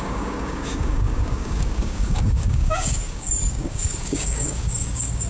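An injured puppy, its hind legs paralysed by a suspected spinal injury, gives a short high cry about halfway through. A low rumbling noise runs underneath.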